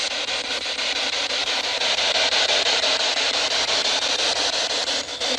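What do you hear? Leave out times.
Spirit box sweeping through radio frequencies, giving a steady, loud hiss of radio static.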